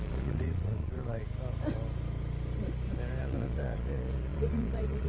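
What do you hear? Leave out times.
Motorcycle engine running at low road speed.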